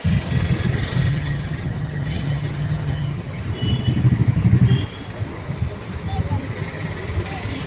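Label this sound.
motorcycle engine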